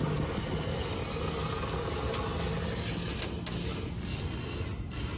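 Fluid Film aerosol can spraying through a long thin extension wand into a truck's body cavity. The nozzle is held down as the wand is slowly drawn out, giving a steady continuous hiss.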